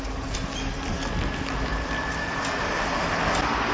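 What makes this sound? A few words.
level crossing alarm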